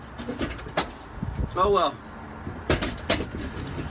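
A few sharp knocks and clicks, one about a second in and two near the end, with a man briefly saying "oh well" between them.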